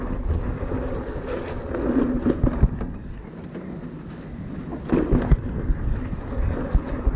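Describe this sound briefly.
Hardtail mountain bike descending a dirt trail: wind rushing over the microphone, tyres on dirt and the bike rattling, with sharp knocks over bumps.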